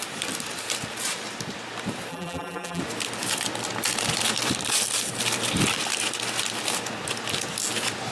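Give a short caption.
Foil wrappers of Panini Prestige football card packs crinkling and tearing as the packs are ripped open by hand. The crackling comes in irregular bursts.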